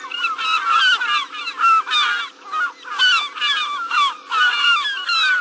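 A flock of birds calling: a dense, overlapping chatter of short squawks, over a faint steady hum.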